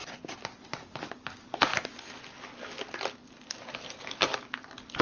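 The thick brown plastic outer bag of an old MRE crinkling and rustling as it is pulled open and the ration's contents slide out, in irregular crackling bursts, sharpest about two seconds in and near the end.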